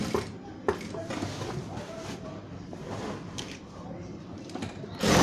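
Industrial sewing machine stitching through a thick shaggy rug in slow, stop-start runs, with a steady hum at first and a quieter stretch in the middle. A loud rush of noise comes near the end.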